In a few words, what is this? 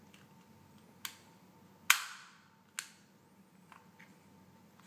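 airsoft pistol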